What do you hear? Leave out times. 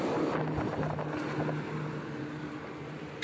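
A heavy truck passing on the road.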